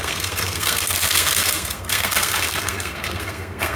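The plastic inner bag of a cornflour box crinkles and rustles as cornflour is shaken out of it into a bowl: a dense run of small crackles over a steady low hum.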